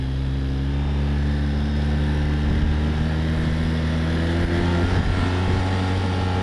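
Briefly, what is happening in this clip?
Quad bike (ATV) engine running under way.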